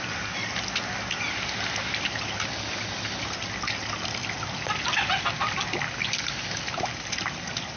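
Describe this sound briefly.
Ducks bathing in a shallow tub of water: steady splashing and dripping from flapping wings.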